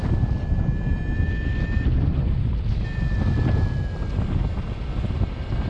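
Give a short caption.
Wind rushing over the microphone of a paraglider in flight, a steady low rush.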